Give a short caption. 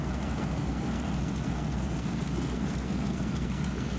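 Radial engines of North American T-6 Texan trainers running at low taxi power: a steady, low-pitched propeller-engine sound.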